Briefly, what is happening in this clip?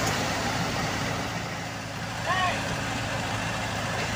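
The engines of a Komatsu PC78UU mini excavator and an Isuzu dump truck running together in a steady low hum while the excavator digs and loads dirt.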